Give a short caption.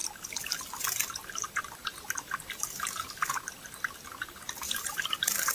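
Water dripping from a small fountain spout into a glass bird bath.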